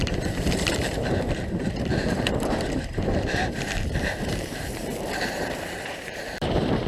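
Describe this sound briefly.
Mountain bike descending a dirt downhill trail: the knobby tyres rumble over the loose surface while the bike clatters over bumps and wind buffets the helmet-mounted microphone.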